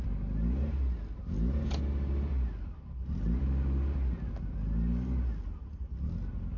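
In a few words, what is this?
car engine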